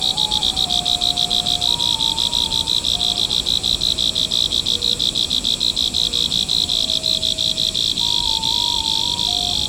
五結鄉利澤村, Yilan County - Insects sound
Night of farmland, Traffic Sound, Insects sound
Zoom H6 MS+ Rode NT4